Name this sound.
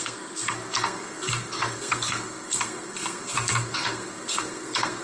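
computer keyboard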